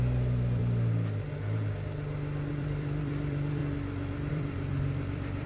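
BMW B58 turbocharged inline-six idling steadily with the automatic transmission in gear and the wheels off the ground, the engine note dipping slightly about a second in. This is how the fresh fluid is cycled through the gearbox after a refill. The engine sound cuts off suddenly near the end.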